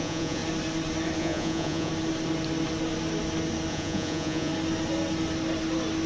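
Steady machine hum at a constant pitch, the drone of room machinery running in the background, with no change in level.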